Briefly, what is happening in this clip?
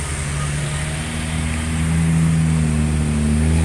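Motor vehicles climbing a hill road.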